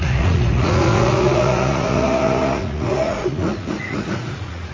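Grave Digger monster truck's supercharged V8 engine revving hard under acceleration, its pitch climbing for about two seconds, then dropping off about three seconds in, followed by a few shorter revs.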